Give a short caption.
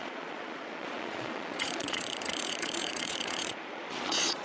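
Fishing reel's ratchet drag buzzing rapidly as a hooked fish runs and pulls line off.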